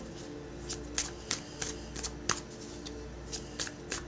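A deck of tarot cards being shuffled by hand: faint, irregular crisp snaps and rustles of the cards sliding against each other.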